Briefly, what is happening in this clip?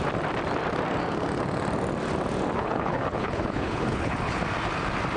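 Loud, steady road noise from a moving vehicle in heavy traffic: engines and tyres, with wind buffeting the microphone.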